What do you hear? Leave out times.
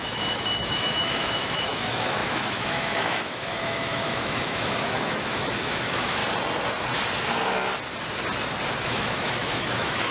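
Steady din of a car assembly line: a constant hiss-like roar of factory machinery and air.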